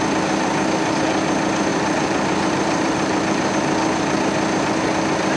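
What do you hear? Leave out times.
Heavy-equipment engine running steadily.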